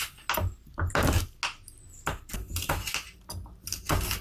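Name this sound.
foil and knife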